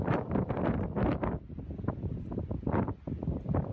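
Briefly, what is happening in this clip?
Strong wind buffeting the microphone, loud and in irregular gusts.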